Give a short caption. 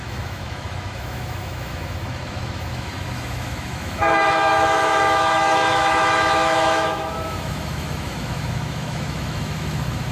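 An approaching diesel freight train: a steady low engine rumble slowly grows louder.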